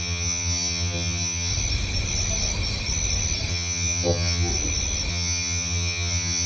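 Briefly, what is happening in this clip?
Chorus of insects trilling steadily, several high-pitched songs overlapping at different pitches, one of them pulsing in an even rhythm.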